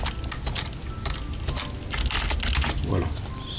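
Computer keyboard being typed on: irregular keystrokes, with a quick run of keys a little past one and a half seconds in.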